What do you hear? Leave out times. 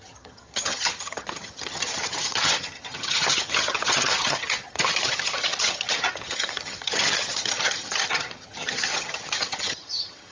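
Coins being handled and put into a wooden box: irregular clinks and clicks of metal on metal and wood.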